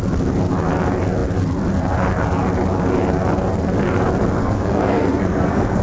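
F-16 fighter jet flying past, its jet engine a loud, steady rumble.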